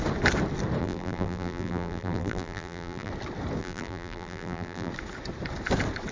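Mountain bike riding fast over a bumpy dirt track: wind rushing over the camera microphone and tyres rumbling on the ground, with the bike rattling and knocking over bumps, most sharply about half a second in and again near the end.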